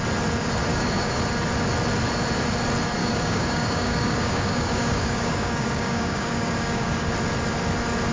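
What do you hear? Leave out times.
Steady hum and whine of an RC plane's electric motor and propeller in flight, with wind rush, heard from the plane's onboard camera.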